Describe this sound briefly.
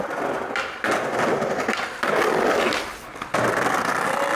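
Skateboard wheels rolling on pavement and stone, broken by several sharp clacks of the board popping and landing.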